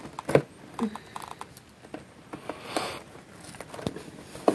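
Scattered light taps, clicks and rustles of hands and scissors working at a taped cardboard advent calendar box, the sharpest click about half a second in.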